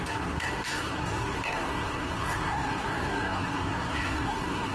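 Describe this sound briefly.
Super Tech cup foil-sealing machine running: a steady hum broken by irregular metallic clanks and clicks.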